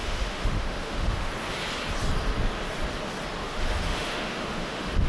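Twin turbofan engines of a Japan Airlines Boeing 787-8 on its takeoff roll: loud, steady jet noise with an uneven low rumble that swells and fades every second or so.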